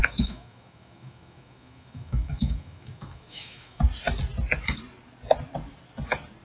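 Computer keyboard typing: short runs of keystroke clicks, with a pause of about a second and a half after the first run.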